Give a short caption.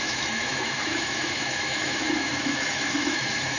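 Bathroom sink faucet running steadily into the basin, with light splashing as a face is rinsed under it.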